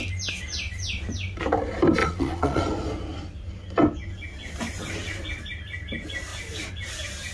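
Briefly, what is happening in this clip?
Osage orange board being set down and handled on a miter saw's metal table.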